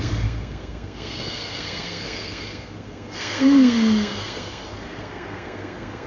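A person breathing: a soft low bump near the start, then a long breath in, then a louder breath out about three and a half seconds in that carries a short, falling vocal sigh.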